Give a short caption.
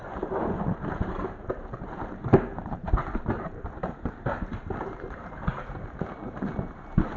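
Cardboard parcel being torn open close by: heavily sellotaped packing tape and cardboard crackling and ripping, with irregular snaps and knocks.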